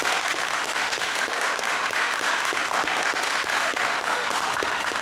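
A small group of people applauding by hand, with one set of sharp claps standing out in a steady beat of about three a second.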